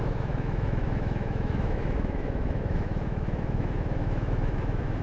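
Motorcycle running at a steady road speed, its engine and road rumble loud and unbroken.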